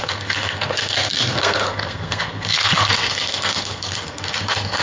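A small shiny foil-and-plastic toy wrapper crinkling and crackling as fingers pick and peel it open. The crackles are irregular, with louder bursts about a second in and near three seconds.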